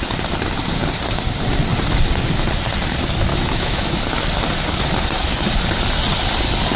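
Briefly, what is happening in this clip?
Heavy rain pouring onto a flooded street and its standing water: a steady, even hiss with scattered drop clicks.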